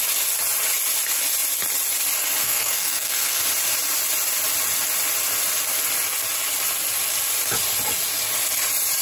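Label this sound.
frying steak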